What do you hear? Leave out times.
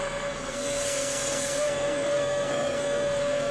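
A fire brigade aerial platform truck's engine running steadily at raised speed to drive the hydraulics, with a steady whine.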